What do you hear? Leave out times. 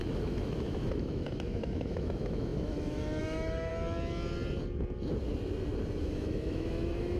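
Sport motorcycle engine under way over heavy wind rush.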